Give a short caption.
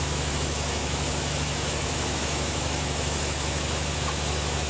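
Sawmill engine running steadily without cutting.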